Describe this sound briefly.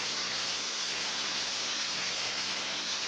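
Tall waterfall plunging onto rocks at its base: a steady rush of falling water.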